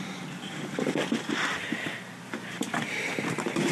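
A cat scuffling and rolling on carpet while playing with a catnip toy: irregular soft thumps and rustling, with the loudest knocks a little past half a second in and near the end.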